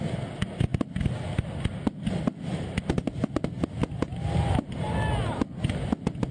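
Fireworks display: aerial shells bursting in a rapid, continuous run of sharp bangs, several a second, over a low rumble. A few short tones rise and fall about four and a half seconds in.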